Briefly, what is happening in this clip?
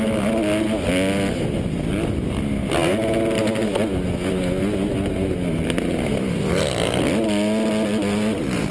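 Motocross bike engine at race pace, close up from the rider's helmet, revving up and dropping back again and again as the rider accelerates and shifts through the corners.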